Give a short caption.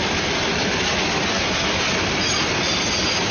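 Loaded freight train, hauled by an electric locomotive, approaching and passing close by. It grows steadily louder as the locomotive comes past.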